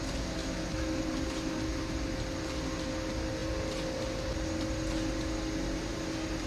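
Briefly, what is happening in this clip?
Monarch circular knitting machine running: a steady mechanical whirring rattle over a constant hum.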